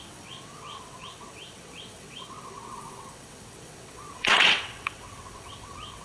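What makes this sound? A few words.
PVC gun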